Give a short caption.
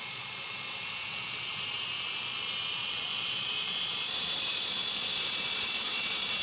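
Aermacchi MB-339 jet trainers' Rolls-Royce Viper turbojets running as the jets taxi past: a loud, steady high whine over a hissing rush.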